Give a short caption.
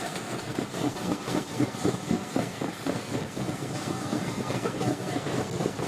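Train hauled by LNER A4 steam locomotive No. 60007 Sir Nigel Gresley, heard from one of its coaches.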